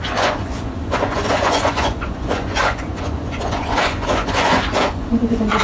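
Intermittent short scraping and rustling sounds of tools and small hardware being handled during flat-pack chair assembly.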